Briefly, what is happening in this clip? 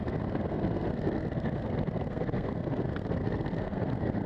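Wind rushing over the microphone of a camera on a moving motorcycle, with the motorcycle's engine running steadily underneath at road speed.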